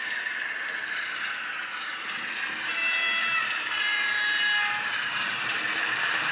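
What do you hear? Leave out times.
Märklin H0 V36 model diesel locomotive running under an ESU sound decoder: a steady hiss of decoder sound from its small speaker mixed with wheel and track noise.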